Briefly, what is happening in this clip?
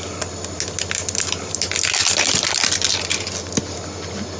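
A plastic sauce bottle being unsealed by hands in a plastic glove: crinkling and tearing of its wrapping and foil seal, with scattered clicks from the cap.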